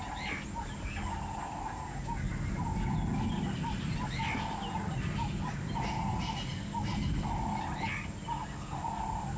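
Outdoor wildlife ambience: an animal calling in short repeated notes roughly once a second, with scattered bird chirps and a steady high insect whine. Near the end the whine stops and a different, higher buzzing call takes over.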